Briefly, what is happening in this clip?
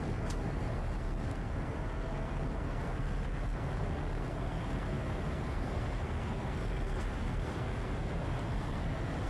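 Steady road noise heard from inside a moving vehicle's cabin: a continuous low rumble of engine and tyres on the road with wind noise, loud and unchanging.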